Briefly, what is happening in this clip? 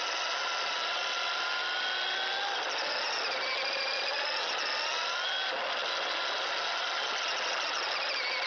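LaTrax Teton RC truck's electric motor and gears whining loud and close, heard from a camera on the truck, the pitch sweeping up and down with the throttle as it drives.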